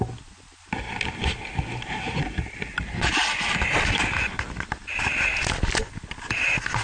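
Handling noise from a small action camera being taken in hand and turned round: scraping and rustling against a padded jacket, with scattered clicks and knocks.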